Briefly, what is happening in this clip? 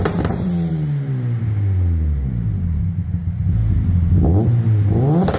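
Turbocharged Honda Civic engine being revved hard, its pitch falling off and climbing again several times.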